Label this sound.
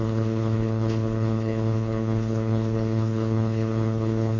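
mains hum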